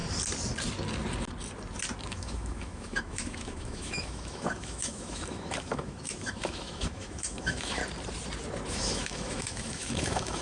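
Bonsai scissors snipping the shoots and leaves of a privet in a hard pruning: a string of short, sharp snips at irregular intervals, about one every second or so.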